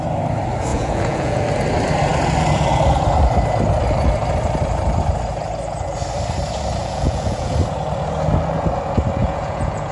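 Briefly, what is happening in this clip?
Single-deck bus approaching and passing close by.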